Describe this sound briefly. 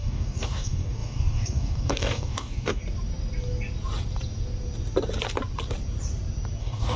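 Small hand trowel scooping and scraping soil and tipping it into a plastic cooking-oil bottle, making irregular scrapes and taps.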